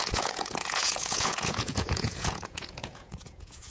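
Foil wrapper of a baseball card pack tearing and crinkling as it is ripped open by hand, dense and crackly for about two and a half seconds, then thinning to a few soft rustles.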